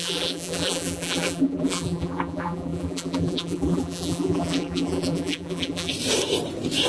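Close-up eating sounds: wet smacking, sucking and chewing on saucy braised meat, a steady run of short clicks and slurps over a low background hum.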